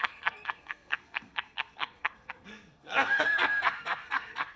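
A man laughing hard in rapid, rhythmic bursts, about five a second, with a louder, fuller stretch of laughter about three seconds in.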